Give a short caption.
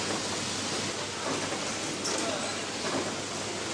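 Steady, even hiss and hum of a semiconductor factory's assembly hall, with a handful of short clicks and knocks scattered through it.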